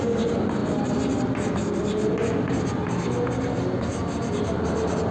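Chalk writing on a chalkboard: faint scratching with scattered light taps as words are written out.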